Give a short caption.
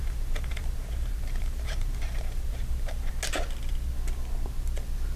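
Small irregular clicks and ticks of a precision screwdriver turning a tiny screw in the plastic battery cover of a toy RC car's remote, with the plastic case tapping as it is handled.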